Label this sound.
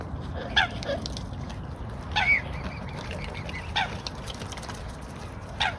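swan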